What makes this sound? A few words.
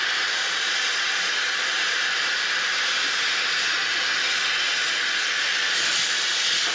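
grinder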